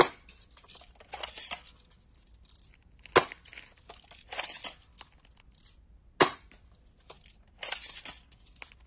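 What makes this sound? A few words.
BB gun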